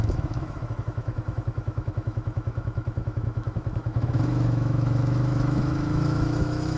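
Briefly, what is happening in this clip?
Yamaha FZ150i single-cylinder engine on the move, alternating between pulling on the throttle and easing off.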